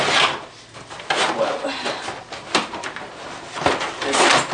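Cardboard box and plastic packaging rustling and scraping as the plastic case of a 300-piece drill-bit kit is slid out of its box, with a few sharp knocks of the case against the box and table, the loudest near the end.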